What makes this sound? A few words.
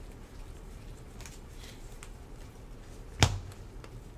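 foil card pack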